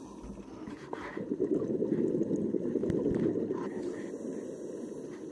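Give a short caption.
Bubbling and hiss from a scuba diver's regulator heard underwater.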